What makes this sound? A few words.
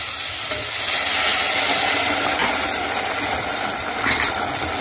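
sizzling pot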